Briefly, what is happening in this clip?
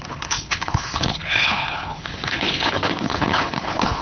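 Handling noise on a camera microphone: irregular clicks, knocks and crinkling rubs as the camera is touched and moved.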